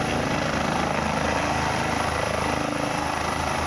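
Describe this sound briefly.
Helicopter rotor beating steadily and close, mixed with the steady noise of the car it is heard from.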